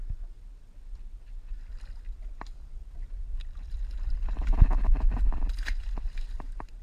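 Water splashing hard at the surface beside the boat, a fish thrashing there, loudest from about four and a half to six seconds in. A few small clicks and knocks are scattered around it, over a steady low rumble.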